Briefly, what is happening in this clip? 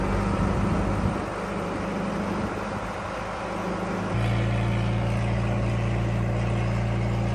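Irrigation well's diesel power-unit engine running steadily at a constant speed.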